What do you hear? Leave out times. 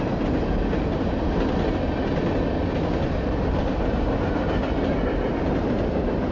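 A BNSF mixed freight train rolling past, its cars' wheels clacking steadily over the rail joints in a continuous rumble.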